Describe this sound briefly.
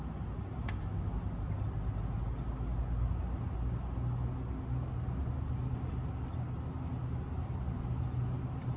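Steady low rumble of outdoor background noise.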